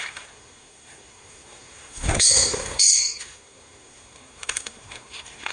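A lovebird gives two loud, harsh, shrill shrieks in quick succession about two and a half seconds in, then a few light taps and clicks near the end.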